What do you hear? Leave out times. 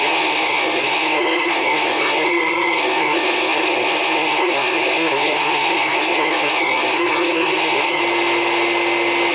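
High-power shop vac running steadily on its pressure side, a loud whine over a rush of air, supplying air pressure to a single-acting Lego piston engine.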